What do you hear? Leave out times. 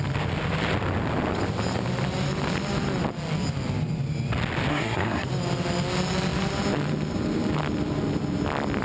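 DJI Phantom quadcopter's motors and propellers buzzing loudly in flight, heard from on board the drone.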